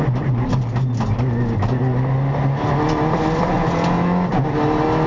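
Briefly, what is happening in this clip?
Rally car engine heard from inside the cockpit, pulling hard and stepping up and down in pitch as it changes gear.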